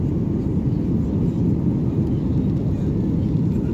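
Steady low roar of jet engines and rushing air heard inside the cabin of a Southwest Airlines Boeing 737 climbing out after takeoff.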